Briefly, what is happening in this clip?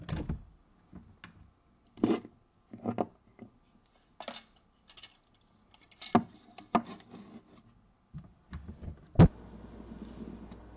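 A run of sharp knocks and clicks.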